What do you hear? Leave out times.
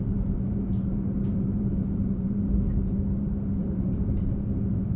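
Argo Bromo Anggrek express train running at speed, heard from inside the passenger car.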